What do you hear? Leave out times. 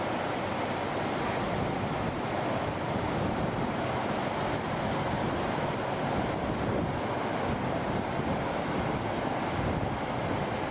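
Ocean surf breaking on a beach: a steady, loud rushing wash of waves with no pause.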